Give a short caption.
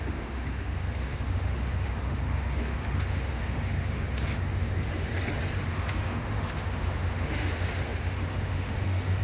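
Wind buffeting the microphone.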